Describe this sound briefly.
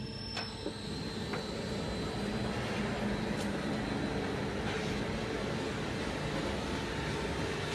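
Hat purlin roll forming machine running: a steady mechanical hum with level tones, opened by a sharp metallic knock.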